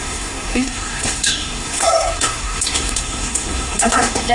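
Spatula stirring and scraping through pieces frying in a metal pan of sizzling ghee, with sharp clinks of the spatula against the pan at irregular intervals.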